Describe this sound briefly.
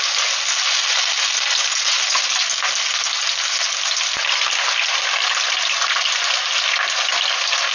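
Sliced garlic and onion frying in hot oil in a non-stick wok.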